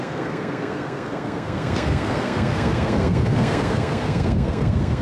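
Sea waves washing against the shore, with wind buffeting the microphone; the surge builds about one and a half seconds in and eases toward the end.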